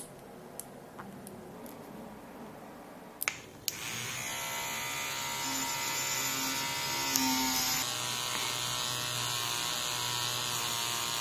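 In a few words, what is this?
rotary tool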